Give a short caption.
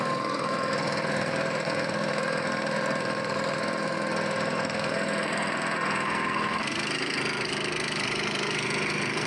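A small wooden river boat's engine running steadily under way.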